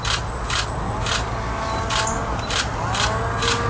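Camera shutter firing repeatedly, about two clicks a second, as photos are taken of an angler holding up a caught carp.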